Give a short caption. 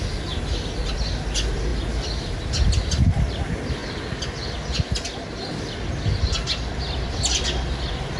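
Sparrows chirping in a tree: many short, quick chirps scattered throughout.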